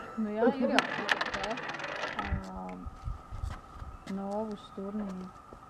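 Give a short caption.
Novuss game.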